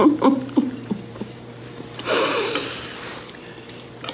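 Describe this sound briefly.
A woman eating, making short muffled voiced sounds through a mouthful of food.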